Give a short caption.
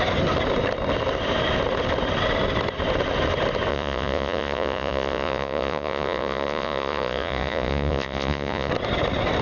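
Traxxas E-Maxx electric RC monster truck driving fast over grass, heard from on board: the whine of its electric drive rises and falls with its speed over a steady rush of drivetrain, tyre and wind noise, with a few sharp knocks as it bounces.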